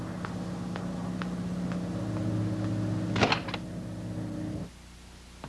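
A steady machine hum with faint, evenly spaced clicks about twice a second and one louder clack a little before three and a half seconds in. The hum cuts off about four and a half seconds in.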